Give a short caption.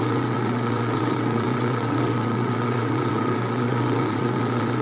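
12-inch Atlas metal lathe running at a steady speed, giving an even mechanical hum with steady higher tones above it.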